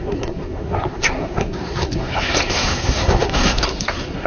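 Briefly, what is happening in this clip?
Close-miked mouth sounds of a man biting and chewing luchi (puffed fried bread) dipped in dal and mutton curry: a steady run of small crackly clicks.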